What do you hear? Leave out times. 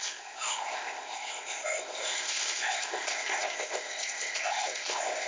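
Parchment paper crinkling and rustling as a chocolate sponge cake is handled and a knife saws through it, making a dense run of small crackles and clicks with louder rustling bursts now and then.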